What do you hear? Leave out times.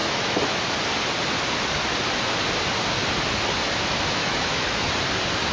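Steady, even hiss with no pitched sounds in it.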